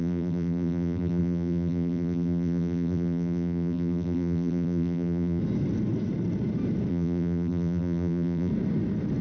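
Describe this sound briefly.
Steady roar of a Boeing 737-800's CFM56 jet engines and rushing airflow, heard inside the passenger cabin in flight.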